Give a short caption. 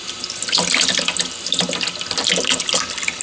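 Tap water running in a thin stream into a stainless steel sink while fresh chicken eggs are rubbed clean under it by hand, with frequent short splashes and clicks through the steady flow.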